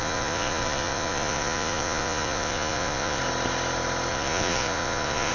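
An oxygen concentrator's compressor running with a steady, even hum.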